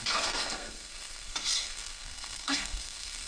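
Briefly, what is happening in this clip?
Day-old rice frying in rendered pork belly fat on a flat-top griddle, a steady sizzle under the repeated scraping and tapping of a metal spatula on the steel as the rice is spread and broken up.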